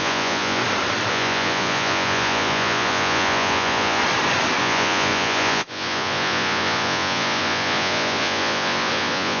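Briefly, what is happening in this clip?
Road traffic ambience.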